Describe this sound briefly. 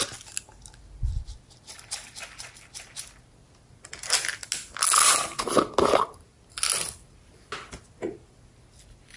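Small plastic topping containers being handled, opened and tipped out over a bowl of slime, with sprinkles pattering onto it.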